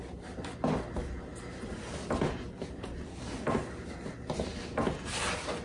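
Yeast bread dough being kneaded by hand on a floured wooden counter: a soft thump every second or so as the dough is pushed and folded against the board, the loudest about half a second in, with rubbing of hands and dough between.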